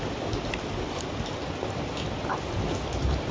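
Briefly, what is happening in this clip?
A dog eating from a wooden bowl: irregular wet chewing and licking clicks, a few sharper ones, over a steady hiss.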